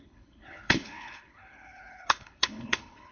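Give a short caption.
Sharp clicks of a toy cap-gun revolver being fired again and again, spaced irregularly.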